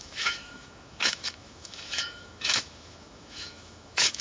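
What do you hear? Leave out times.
Shovel digging a planting hole in soil.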